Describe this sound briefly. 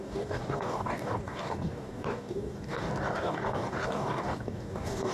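A fork stirring and mashing a thick, wet tuna-and-egg mixture in a bowl, with sharp clicks of the fork against the bowl.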